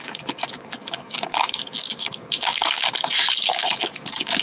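Trading-card pack wrapper crinkling and cards being handled: a run of quick crackles and clicks, densest from about two and a half seconds in.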